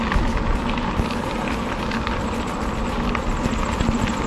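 Bicycle riding noise: tyres rolling along a trail and wind buffeting the action camera's microphone, with scattered light clicks.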